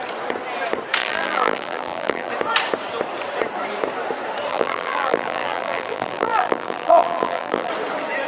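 Bamboo kendo shinai clacking against each other in sparring, a string of sharp, irregular knocks with voices in the hall behind.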